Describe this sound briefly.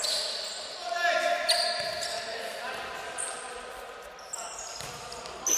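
Indoor futsal game in a large echoing hall.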